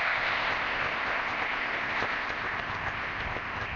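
Large arena crowd applauding, a steady wash of clapping that holds and then begins to fade near the end.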